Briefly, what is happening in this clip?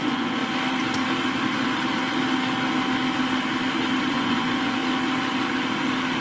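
Frigidaire stand mixer running at a constant speed, its motor giving a steady hum as it beats cake batter in a stainless steel bowl.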